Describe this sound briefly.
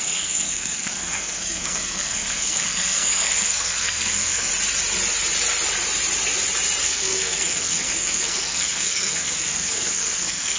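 Steady rush of flowing water in a shallow, tiled fish tank.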